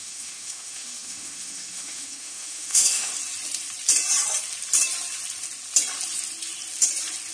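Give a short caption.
Onion and green capsicum frying in hot oil in a steel wok with a steady sizzle. A metal spatula scrapes and clanks against the pan in several short bouts as the vegetables are stirred.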